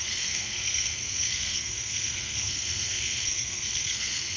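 Night insect chorus: a steady high-pitched trilling, with a thin high note pulsing on and off at an even rate over it.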